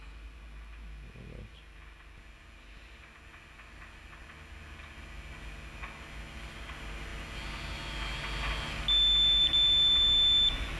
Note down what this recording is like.
At the local civil protection and fire brigade department. Starting with the sound of a vibrating mobile messenger that receives an alarm message. Followed by different sounds and signals that are typical for the work at this operations center. Thanks a lot to Zenterchef Marc Portzen for his support to record these sounds. You can find more informations about the centre d' ìntervention here: Hosingen, Einsatzzentrum, Signale und Alarmgeräusche, Im regionalen Erste-Hilfe- und Feuerwehrzentrum. Zunächst das Geräusch eines vibrierenden mobilen Meldegeräts, das eine Alarmmeldung erhält. Gefolgt von anderen Geräuschen und Signalen, die typisch für die Arbeit in diesem Einsatzzentrum sind. Vielen Dank an den Chef Marc Portzen für seine Unterstützung für die Aufnahme dieser Geräusche. Hosingen, centre d'intervention, signaux et bruit d'une alame, Au service local de protection civile et de lutte contre les incendies.